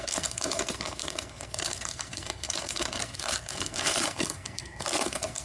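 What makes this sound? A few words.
card pack wrapper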